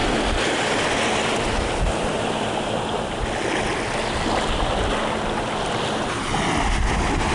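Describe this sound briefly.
Small waves washing up over sand at the shoreline.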